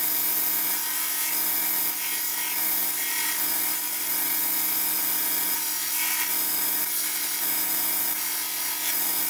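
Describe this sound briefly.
Belt grinder running, with the steel of a forged san mai knife blank (Damascus sides, wootz core) being ground steadily against the abrasive belt to clean off the forged surface.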